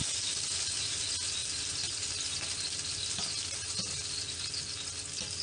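Gyoza sizzling as they fry in a frying pan, a steady hiss, with a few light clicks of tongs against the pan as they are turned.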